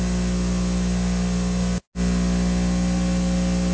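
Steady electrical mains hum with hiss from an old video recording's audio track, with no commentary. It cuts out to silence for a split second about two seconds in, like an edit in the tape.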